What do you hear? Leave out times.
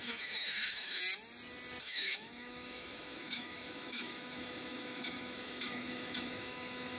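A 12 V cordless mini angle grinder with a flap disc, its motor whine dipping in pitch again and again as the disc is pressed against the edge of a wooden board, with rasping sanding noise at each contact.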